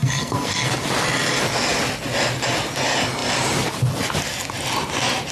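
Glass muller grinding plant pigment into a gum arabic binder on a glass slab: gritty rubbing and scraping of glass over the wet paste, with small clicks, as the watercolour paint is worked into a paste.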